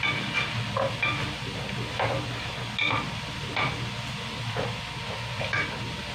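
Wooden spatula stirring vegetables in a stainless steel pan, knocking against the pan in irregular clicks, the loudest about two and a half seconds in, over a low sizzle of the sauté. The knocks stop about five and a half seconds in.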